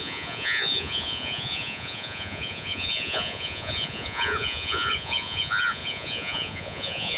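A flock of birds calling, with many short overlapping chirps and whistles and a few louder arching calls among them.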